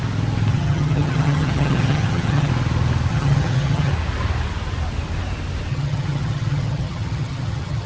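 A low engine rumble with a steady hiss over it, growing louder for a few seconds through the middle and then easing off.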